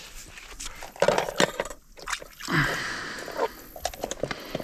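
Water splashing and sloshing as a small northern pike is scooped into a landing net and thrashes in it, with irregular splashes and knocks.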